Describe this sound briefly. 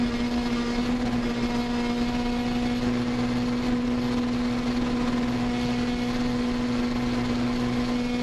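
Citroën DS 3 R5 rally car's turbocharged 1.6-litre four-cylinder engine, heard from inside the cockpit.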